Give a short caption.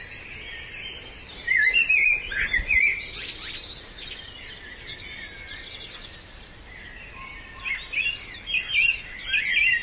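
Birdsong.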